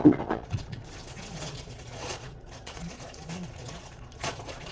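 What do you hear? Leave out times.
Plastic wrapper of a trading-card hanger pack crinkling and tearing as it is opened, with a few sharp clicks and knocks from handling the pack and cards.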